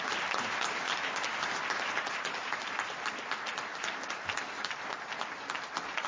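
Audience applauding after a speech: steady clapping from many hands, easing off slowly near the end.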